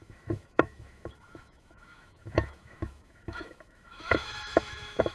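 A run of sharp, irregular knocks, about nine of them. From about three and a half seconds in, the RC jet boat's jet drive spins up briefly: a motor whine over rushing water, lasting a second or so.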